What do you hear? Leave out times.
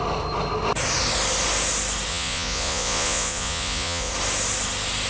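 Steam hissing from an eight-coupled forest-railway steam locomotive built 1951 in Reșița.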